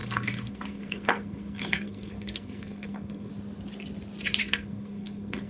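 Soft scattered clicks and light rustles of paper handling: long fingernails tapping and sliding on the glossy pages of a magazine-style brochure as it is opened and leafed through. A faint steady hum lies underneath.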